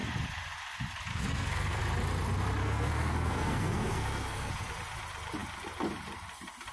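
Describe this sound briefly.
Powertrac 445 DS Plus tractor's diesel engine running under load while pulling a rotary tiller through flooded mud.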